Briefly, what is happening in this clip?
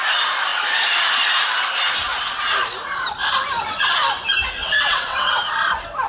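A flock of parrots squawking and chattering together in a dense, continuous din.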